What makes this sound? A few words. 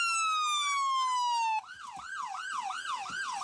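siren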